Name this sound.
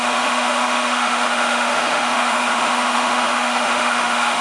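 blender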